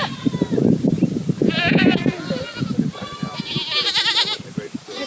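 Goats in a herd bleating: several wavering calls, one about two seconds in and a higher, longer one around four seconds in, over low knocking and rustling.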